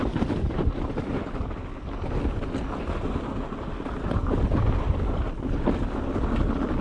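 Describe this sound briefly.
Mountain bike being ridden over a rough trail: tyres rolling over dirt and rock and the bike rattling in a steady run of small knocks, with wind buffeting the action camera's microphone.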